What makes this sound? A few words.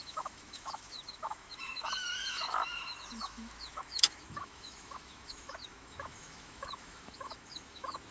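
chicken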